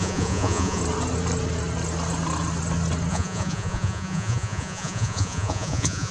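Steady low mechanical hum with a few faint clicks, growing fainter about two-thirds of the way through.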